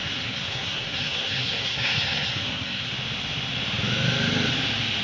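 Bajaj Dominar 400's single-cylinder engine running low and steady as the motorcycle rolls slowly, under a steady hiss, with the low rumble swelling slightly about four seconds in.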